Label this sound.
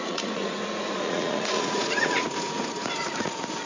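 arc welding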